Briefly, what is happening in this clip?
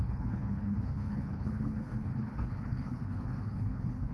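Steady low background hum with a faint steady tone in it, with no clear events.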